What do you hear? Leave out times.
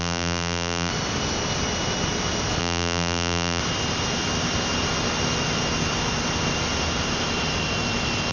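Quarter-inch air ratchet with a screwdriver bit running steadily, a loud hiss of air with a high whine.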